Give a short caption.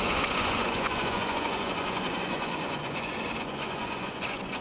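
Traxxas Summit RC truck's electric motor and drivetrain whining over tyre noise on asphalt, as heard from a camera mounted on the truck.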